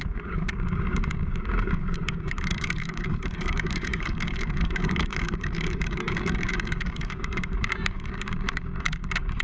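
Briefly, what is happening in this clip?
Wheels of a dog-drawn scooter rig rolling fast over a dirt trail: a steady rumble and hiss with frequent small rattles and clicks from the rig.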